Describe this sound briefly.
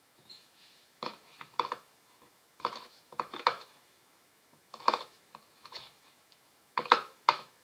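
Metal spoon clinking and scraping against a glazed bowl while stirring a thick glue-based slime mixture, in short irregular bursts of taps with pauses between.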